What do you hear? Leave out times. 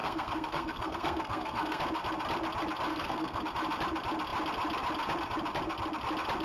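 Single-cylinder hit-and-miss stationary engine running loudly and steadily, its rapid rhythm continuing unbroken.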